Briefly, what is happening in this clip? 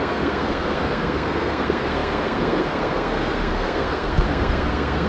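Steady rushing of flowing river water.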